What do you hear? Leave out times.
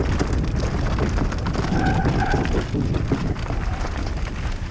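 Mountain bike riding fast down a rocky gravel singletrack: heavy wind rumble on the camera microphone, with constant knocks and rattles from the tyres and bike over the stones.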